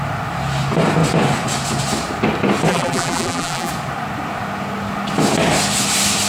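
Charcoal scraping on drawing paper in short strokes, then, near the end, a hand rubbing across the paper to blend the charcoal into a dark tone.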